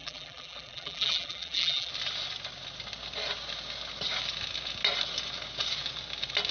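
Batter-coated lotus flower frying in oil in a wok, a soft steady sizzle, with a metal ladle stirring it and knocking sharply against the wok twice near the end.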